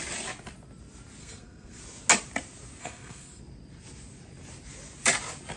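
Snow shovel scraping and scooping snow, with two short, sharp scrapes about three seconds apart, the first about two seconds in.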